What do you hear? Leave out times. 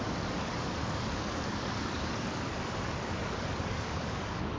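A waterfall's falling water rushing close by in a loud, steady, even hiss.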